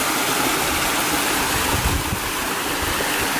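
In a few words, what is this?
stream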